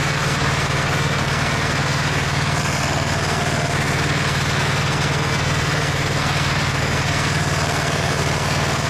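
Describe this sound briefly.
Ursus C-335 tractor's two-cylinder diesel engine running well.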